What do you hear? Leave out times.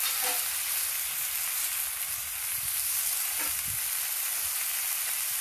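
Burger patties frying in a Trangia camp-stove frying pan: a steady sizzle, with an occasional faint click.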